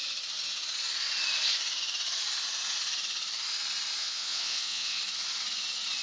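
Cordless drill spinning a wire brush wheel against the steel wheel rim's bead seat: a steady whir and scrape of wire bristles on metal, scouring the bead clean before sealant goes on.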